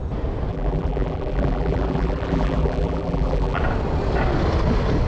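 Steady low rumble of wind on the microphone, mixed with road traffic noise.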